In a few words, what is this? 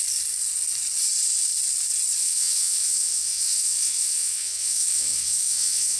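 frying food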